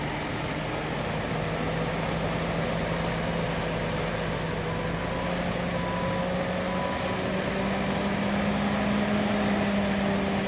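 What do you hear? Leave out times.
Flatbed tow truck's diesel engine running steadily as the truck moves off.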